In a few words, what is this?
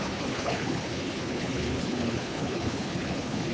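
noise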